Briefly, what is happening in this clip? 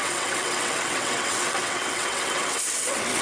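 Paper tube edge grinding machine running.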